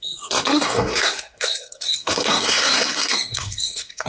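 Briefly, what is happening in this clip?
Metal ladle stirring ground coconut paste into a thick chicken curry in a metal pot.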